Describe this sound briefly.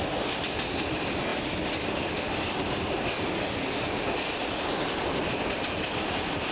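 Interior noise of an R142 New York City Subway car running at speed: a loud, steady rumble of wheels on rail with running clatter, unchanging throughout.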